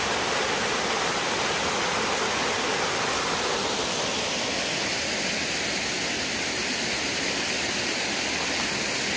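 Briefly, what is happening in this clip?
Small forest stream rushing over rocks in a low cascade.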